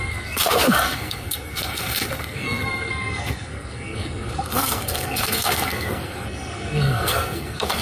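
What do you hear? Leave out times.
Shallow muddy water splashing and sloshing irregularly as live catfish are handled and put into a pot of water and bare feet and hands work through mud and wet plant debris.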